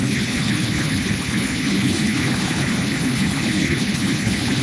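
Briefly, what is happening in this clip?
Fast-flowing flash floodwater rushing across a street in heavy rain: a steady, loud, low rumble of churning water with a hiss of rain over it.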